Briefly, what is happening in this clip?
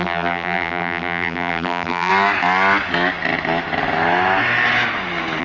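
Gilera Runner scooter's two-stroke engine with a 172 cc big-bore kit, revved hard and let off again and again through wheelies. The pitch climbs and falls with each burst of throttle, with quick blips of the throttle in the later part.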